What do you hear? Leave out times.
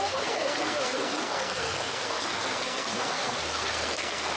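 Shallow rocky stream running over stones and small riffles: a steady rush of water.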